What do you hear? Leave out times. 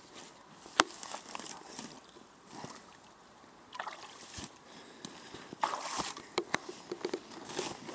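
Footsteps in boots through dry grass, twigs and leaf litter: irregular crackling, snapping and rustling, with a few sharper cracks.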